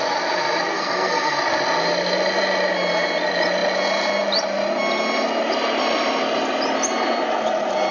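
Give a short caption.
Sound module of a 1/14-scale RC Komatsu D65PX bulldozer playing a diesel engine sound, steady and loud.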